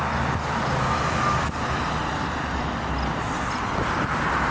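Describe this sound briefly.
Road traffic on a wide city street: a steady rumble of car engines and tyres that swells a few times as vehicles go by.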